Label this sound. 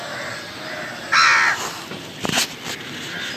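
bird call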